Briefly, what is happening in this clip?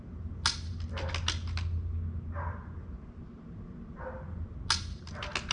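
Shots from a .22 rimfire rifle.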